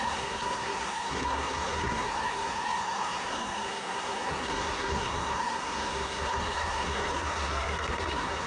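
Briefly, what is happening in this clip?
Shark ION RV700 robot vacuum running, its motor giving a steady whine over a low rumble as it cleans across tile and carpet. Scattered clicks and knocks come through.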